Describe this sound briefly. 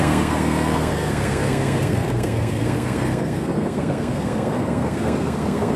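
ATV engine running as it is ridden along.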